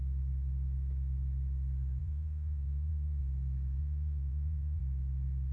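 Steady low electrical hum, an even, unchanging drone with no other sound over it.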